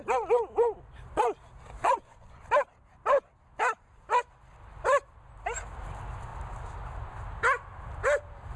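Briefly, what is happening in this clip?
Sprocker spaniel barking, loud and short.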